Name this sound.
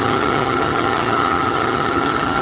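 motorboat engine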